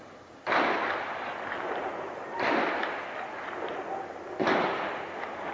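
Heavy gunfire: three loud reports about two seconds apart, each trailing off in a long rolling echo.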